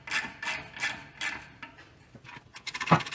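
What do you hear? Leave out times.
Socket ratchet on a 13 mm bolt, worked back and forth in several raspy strokes.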